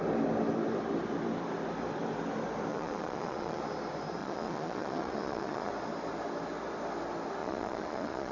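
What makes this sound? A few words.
propeller aircraft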